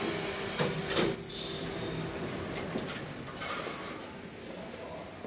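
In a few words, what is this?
elevator door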